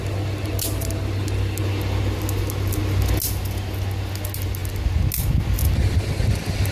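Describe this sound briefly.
Dry twigs crackling in a small, freshly lit stick fire.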